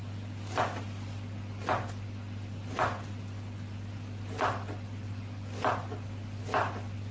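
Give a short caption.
Kitchen knife slicing young green bananas into rounds on a plastic cutting board.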